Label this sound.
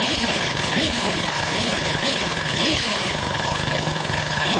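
nitro RC engine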